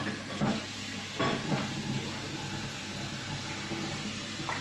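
Kitchen noise: two sharp knocks in the first second and a half, then a steady hiss.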